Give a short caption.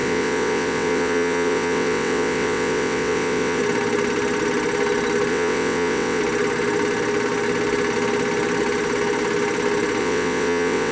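Film projector running steadily: an even mechanical whir with a constant hum and no change from start to end.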